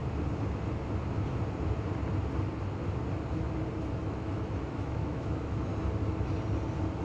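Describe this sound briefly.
Interior running noise of an MTR M-Train passenger car: a steady low rumble of wheels on rail and running gear, with a faint whine that drifts in pitch.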